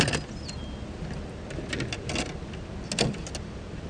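Fishing rods and baitcasting reels knocking and clattering against each other and the boat's rod storage as they are handled. There is a loud cluster of sharp knocks at the start, then scattered single knocks.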